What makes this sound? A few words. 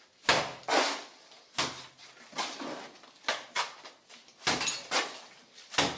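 trowel and mortar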